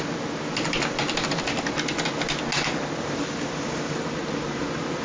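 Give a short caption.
Typing on a computer keyboard.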